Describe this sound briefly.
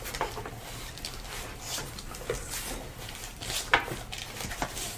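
Trading cards being handled on a table: soft rustling and sliding with scattered short, sharp clicks and taps at irregular intervals.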